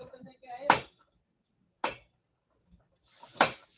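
Three sharp kitchen knocks, about a second apart, from a utensil and cookware at the stove, with a brief hiss around the last one and faint talk at the start.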